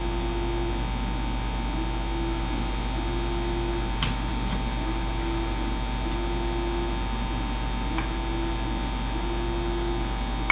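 Steady electrical mains hum in the recording, with a faint low tone that comes and goes about once a second. A few light clicks of small wooden kit parts being handled and slid together, the sharpest near the end.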